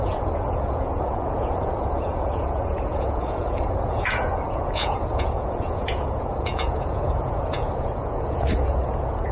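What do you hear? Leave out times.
Steady low outdoor background noise with a scattering of short, sharp clicks and a few brief high chirps.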